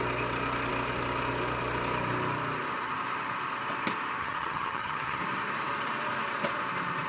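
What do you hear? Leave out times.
Vertical milling machine running.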